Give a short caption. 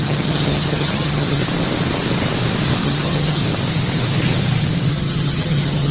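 Falcon 9 first stage's nine Merlin 1D engines during liftoff and early ascent.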